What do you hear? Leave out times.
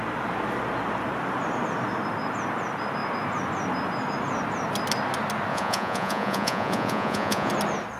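Outdoor ambience.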